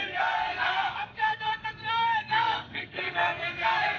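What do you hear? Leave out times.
A group of men chanting protest slogans in unison, loud shouted phrases repeated in a rhythm with brief breaks between them.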